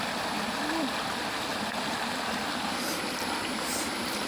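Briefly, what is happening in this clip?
Shallow rocky stream flowing steadily.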